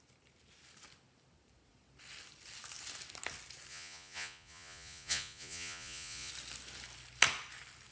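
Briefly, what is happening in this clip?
Crinkling and crackling of a clear plastic piping bag filled with slime as hands squeeze and knead it.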